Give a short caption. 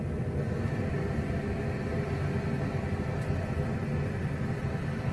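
Propane torch burner running with a steady rushing noise, firing into the base of a steel-pipe burn barrel to light a stump.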